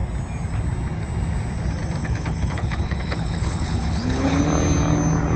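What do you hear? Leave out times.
Electric RC plane's Rimfire .10 brushless outrunner motor and 10x7 propeller at takeoff power during the ground run.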